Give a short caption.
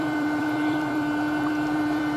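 Electric foot spa running: a steady motor hum over water bubbling in the tub, with no change throughout.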